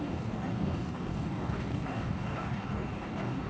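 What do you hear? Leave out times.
Railway passenger coaches rolling past close by: a steady rumble of steel wheels on rail, with light clicks as the wheels cross rail joints.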